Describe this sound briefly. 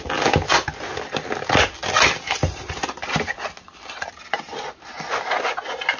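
Cardboard Priority Mail shipping box being torn open by hand: irregular crinkling and ripping of cardboard and paper.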